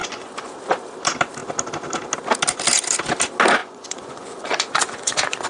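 Scattered clicks, knocks and light rattles of a small chainsaw's plastic housing and parts being handled and fitted back together, with a louder clatter just before three and a half seconds in.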